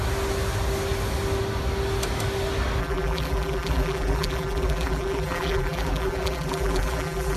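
Steady factory machinery noise: a low rumble under a hum that pulses evenly about twice a second.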